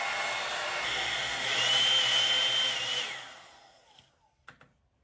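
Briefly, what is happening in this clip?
Hot-air hair styling tool's blower switched on with a quick rising whine that settles into a steady high tone over rushing air.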